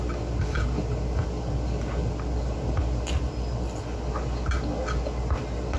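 A person eating with their hand, quiet chewing and small wet mouth clicks, with a few sharper clicks about a half, three and four and a half seconds in, over a low steady hum.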